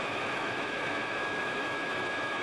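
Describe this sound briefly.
Mirage III's SNECMA Atar 09C turbojet spooling up after start, heard in the cockpit.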